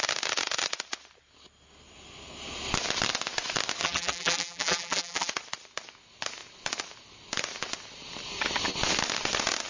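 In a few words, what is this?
firework fountain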